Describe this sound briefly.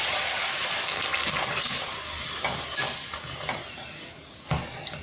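A sattu-stuffed puri deep-frying in hot oil in a kadhai, a steady sizzle, with a few light clicks of the wire-mesh skimmer against the pan.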